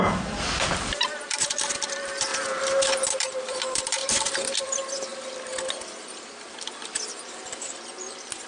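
A heavy knock of steel on a workbench, then scattered small metal clicks and taps as a steel bar is set up in a drill-press vise, over a faint steady hum that fades out about five and a half seconds in.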